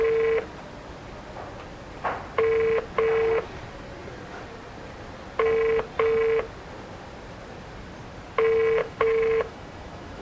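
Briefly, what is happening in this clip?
Phone ringback tone of an outgoing call.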